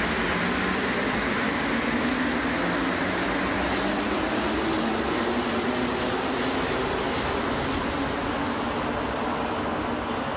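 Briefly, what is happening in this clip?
Montreal Metro rubber-tyred train pulling away and running through the tunnel.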